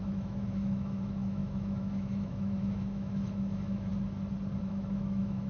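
A steady low hum, like a fan or small motor running, with no change in pitch or level.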